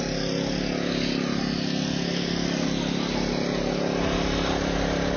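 An engine running steadily at an even speed, with a constant hiss of noise over it.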